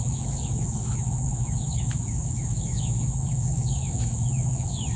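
Rural pond-side ambience: insects buzzing steadily at a high pitch, with many short falling chirps from birds scattered throughout, over a low steady hum.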